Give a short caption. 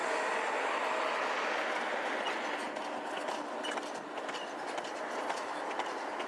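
Sugar cane train rolling by on narrow-gauge tramway track, its wagons' wheels clicking rapidly over the rail joints.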